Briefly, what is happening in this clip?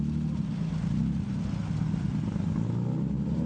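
Classic British sports car engines revving and pulling away in turn, rising and falling in pitch as they accelerate.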